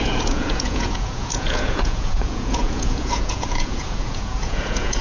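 A metal pick working sea-snail (whelk) meat out of its shell: scattered light clicks, with a low steady hum beneath.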